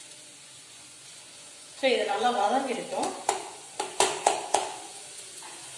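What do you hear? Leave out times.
Chopped onions sizzling in hot melted butter in a stainless steel kadai.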